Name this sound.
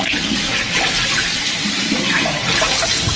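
water tap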